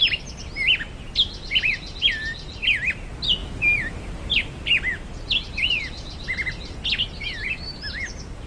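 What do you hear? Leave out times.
Outdoor dawn-chorus-style birdsong: small songbirds chirping steadily.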